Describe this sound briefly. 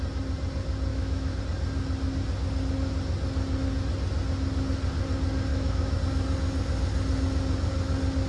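Steady low hum of an Amtrak passenger train standing at the platform with its machinery running, a wavering mid-pitched tone over a deep drone that grows slightly louder.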